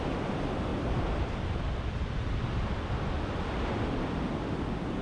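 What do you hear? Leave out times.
Gale-force wind buffeting the microphone over rough North Sea surf, a loud, steady noise without a break.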